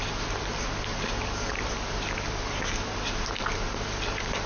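A black cat grooming itself, making small irregular wet licking and mouth clicks, over a steady low hum.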